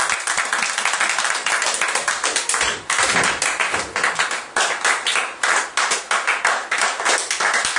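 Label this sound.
hand clapping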